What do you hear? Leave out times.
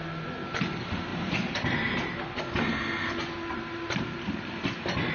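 Automatic PE-film packing machine running, a steady mechanical hum broken by irregular sharp clicks and knocks from its moving parts, with a short hiss that comes and goes.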